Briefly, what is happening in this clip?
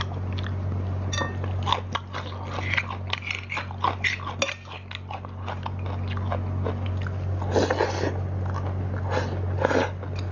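A metal spoon and fork clinking and scraping on a ceramic plate while eating, in many short irregular clicks, with chewing between them. A steady low hum runs underneath.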